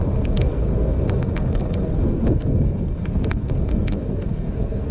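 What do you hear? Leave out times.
Wind buffeting the microphone: a loud, steady low rumble with scattered sharp ticks.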